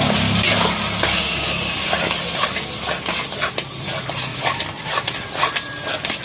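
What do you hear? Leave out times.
A metal spatula stirs and scrapes a thick spinach paste through hot oil in a metal kadai, with a frying sizzle and frequent clicks of the spatula against the pan.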